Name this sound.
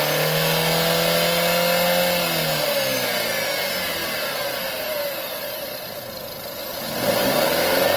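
car engine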